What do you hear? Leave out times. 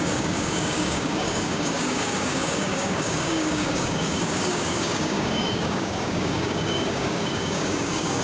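Truck diesel engines running and pulling up a ramp inside a ferry's enclosed car deck, over a loud, steady machinery din with a constant high whine. The engine pitch rises and falls slowly as the trucks move.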